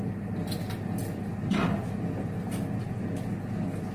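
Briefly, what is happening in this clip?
Soy sauce poured from a bottle into a frying pan of squid cooking on a gas burner, over a steady low hum.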